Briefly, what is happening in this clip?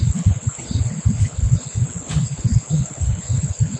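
A steady, high-pitched insect trill held without a break, over a low fluttering rumble of wind on the microphone, with a few faint clicks.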